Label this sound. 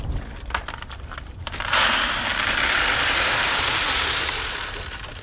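gravel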